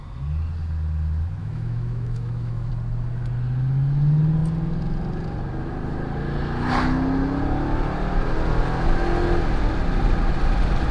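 Mercury Grand Marquis 4.6-litre V8 with a new cat-back dual exhaust and AP Xlerator mufflers, accelerating hard from inside the cabin. The engine note climbs in pitch and gets louder as the car picks up speed, and road noise builds toward the end. The exhaust note is very subtle over the cabin and road noise.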